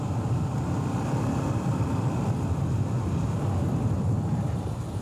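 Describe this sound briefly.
Yamaha MT-15's single-cylinder engine running while the bike is ridden along a lane, with road and wind noise.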